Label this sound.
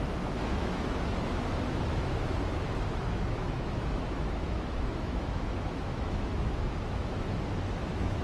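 river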